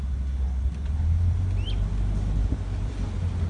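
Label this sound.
truck engine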